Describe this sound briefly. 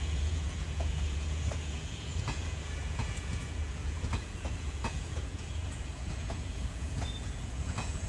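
Garib Rath express passenger coaches rolling past at speed, their wheels clicking over rail joints in a continuous irregular clatter.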